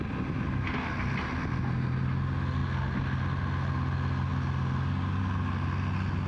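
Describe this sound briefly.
Six-wheel dump truck diesel engines running as a truck lowers its tipped bed and drives off across the field, with the engine note shifting a few times.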